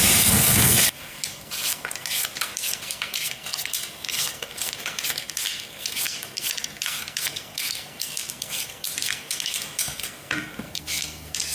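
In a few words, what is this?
vegetable peeler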